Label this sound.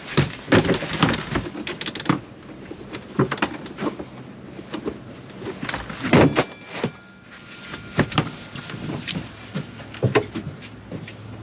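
boat engine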